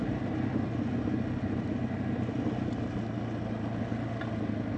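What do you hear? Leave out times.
Yamaha TW200 motorcycle's single-cylinder engine running at a steady pitch.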